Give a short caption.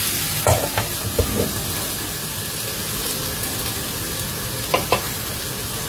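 Bitter gourd, egg and chillies sizzling steadily in a frying pan, with a few sharp metal clinks and knocks from the cooking utensil and the pan's lid.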